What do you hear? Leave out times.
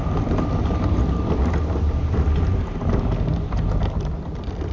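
LEGO train wagons rolling past right beside the microphone, plastic wheels rumbling and clattering on plastic track in a loud continuous rumble that swells and eases as the cars go by.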